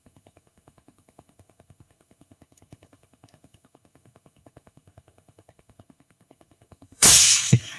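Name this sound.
gunshot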